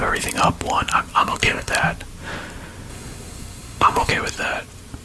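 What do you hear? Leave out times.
A man whispering close to the microphone in short phrases, too soft for the words to come through, with a few sharp clicks among them.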